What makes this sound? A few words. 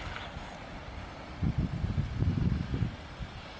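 vehicle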